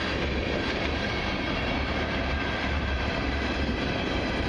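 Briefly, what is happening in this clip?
Freight train of tank cars and covered hoppers rolling slowly past on steel wheels, with a continuous rumble and clacking over the rail.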